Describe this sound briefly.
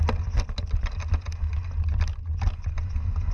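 Wind buffeting a helmet- or bike-mounted camera microphone during a fast mountain-bike ride on rough singletrack, with frequent sharp knocks and rattles from the bike over the bumpy trail.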